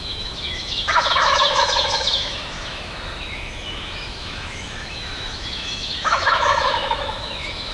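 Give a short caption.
Wild turkey toms gobbling in the distance.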